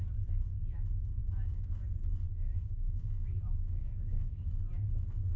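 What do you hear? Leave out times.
Steady low rumble of a passenger train heard from inside the carriage, with faint voices in the background.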